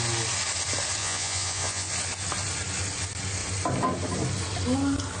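Cashews and raisins frying in hot ghee, a steady sizzle with stirring.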